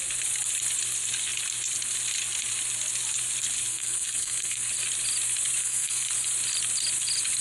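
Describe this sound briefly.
Crickets chirping steadily, over a campfire crackling and popping with many small irregular snaps.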